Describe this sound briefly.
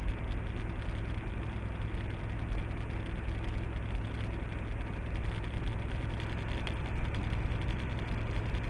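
Inside the cab of a semi-truck cruising down a highway: a steady engine drone with tyre and road noise.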